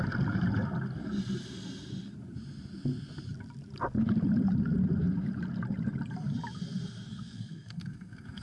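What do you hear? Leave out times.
A scuba diver breathing underwater through a regulator, a regular cycle of about seven breaths: a hiss on each inhale.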